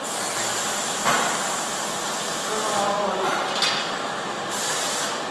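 Automatic quilt-binding sewing machine running: a steady rushing hiss whose high end cuts out briefly a couple of times, with a sharp knock about a second in.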